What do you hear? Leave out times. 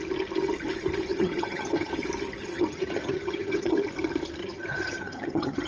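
Bathroom sink tap running steadily, with irregular splashes and drips as a face mask is rinsed off by hand.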